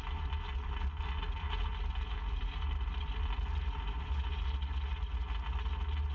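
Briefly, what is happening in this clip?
ATV engine running steadily under a ride, with heavy low rumble from wind on the microphone.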